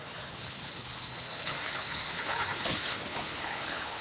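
A motor vehicle engine idling steadily, with voices in the background and two sharp clicks about a second apart near the middle.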